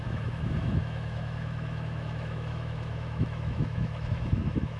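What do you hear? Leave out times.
Narrowboat's diesel engine running steadily at cruising speed as the boat passes, a low, even chug.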